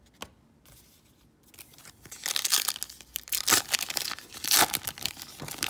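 A 2018 Topps Road to WrestleMania trading-card pack wrapper being torn open and crinkled by hand, a dense crackling that starts about two seconds in, after a single click.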